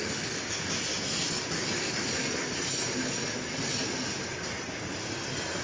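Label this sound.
freight train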